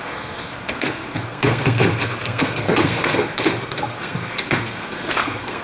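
Maine Coon kittens' claws catching and scratching on a carpet-covered cat tree post as they climb and play, giving faint, irregular clicks and scrapes. A soft thump comes about one and a half seconds in.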